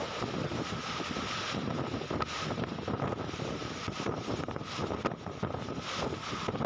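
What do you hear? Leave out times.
Passenger train running at speed, heard from an open window: wind buffeting the phone's microphone over the continuous rumble of the train, with a thin steady whine throughout.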